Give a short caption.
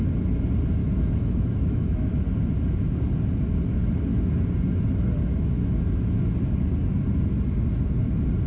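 Steady cabin noise inside a jet airliner on descent: a low rumble of engines and rushing air, with faint steady whining tones above it.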